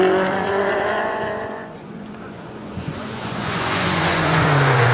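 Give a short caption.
Rally car engines at full throttle on a snowy stage, revving up and dropping through gear changes as the cars pass one after another.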